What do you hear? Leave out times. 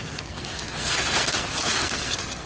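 Rustling and crackling of dry pumpkin vines and leaves as the stem is cut free from the main vine and the pumpkin is handled, in several short soft bursts.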